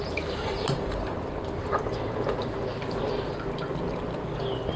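Shrimp broth bubbling quietly in a stainless saucepan on the stove. There are a few soft clicks and plops as aromatics are dropped in from a wooden cutting board, the clearest about a second in.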